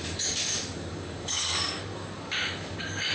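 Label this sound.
clinks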